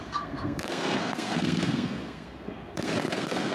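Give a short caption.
Aerial fireworks bursting overhead.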